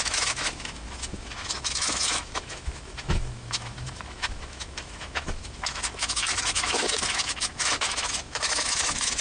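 Fast-forwarded hand work on a mountain bike frame: scattered small metal clicks, scrapes and rustles from a torque wrench and bottle-cage bolts being undone and a bottle mount being fitted.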